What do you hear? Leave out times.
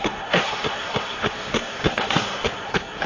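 Ice hockey play echoing in an indoor rink: skates on the ice and sticks and puck clacking.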